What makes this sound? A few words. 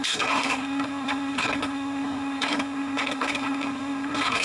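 plastic body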